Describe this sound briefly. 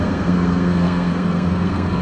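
Motorboat engine running steadily.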